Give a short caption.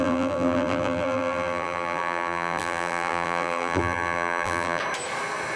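Scotchman CPL 315 HFA automatic cold saw, with a 180-tooth black oxide blade turning at about 18–20 RPM, cutting 9/16-inch threaded rod in automatic mode.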